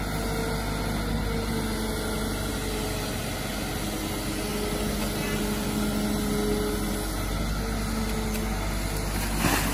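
Kobelco SK200 hydraulic excavator working: the diesel engine runs steadily under load, with a tone that shifts as the boom, arm and bucket dig and lift mud. A short knock comes near the end.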